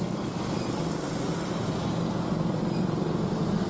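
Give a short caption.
Dense road traffic crawling past close by: the steady running of car, minibus and motorcycle engines.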